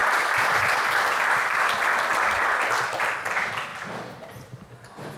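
Audience applauding, dying away about three and a half to four and a half seconds in.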